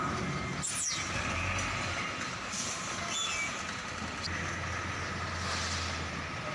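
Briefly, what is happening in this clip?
Diesel engine of a container tractor unit running steadily while it manoeuvres and couples to a semi-trailer, its low hum shifting several times as the load changes.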